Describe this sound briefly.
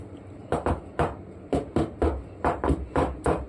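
Metal loaf pan full of cake batter knocked down repeatedly on a granite countertop.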